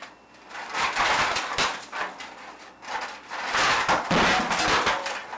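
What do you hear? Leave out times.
Chimney inspection camera and its cable knocking and scraping against the rough masonry walls of a furnace flue as it is moved through: scattered sharp knocks.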